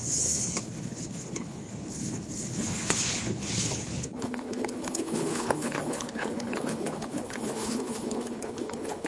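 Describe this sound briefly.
Sleet ticking and pattering on the car over a low hum.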